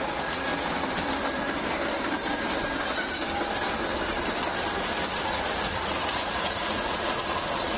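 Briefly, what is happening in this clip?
Ace Trains O gauge model locomotive running on the layout track with its coaches, giving a steady mechanical running noise and a faint wavering motor whine.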